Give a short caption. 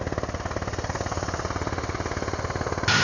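Turbofan engines of a line of KC-135R Stratotankers (CFM F108) taxiing.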